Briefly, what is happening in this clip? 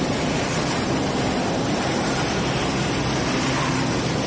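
A textile-waste opening line running: a row of rag-tearing and fibre-opening machines shredding cloth waste. It makes a loud, steady mechanical din with a low hum underneath.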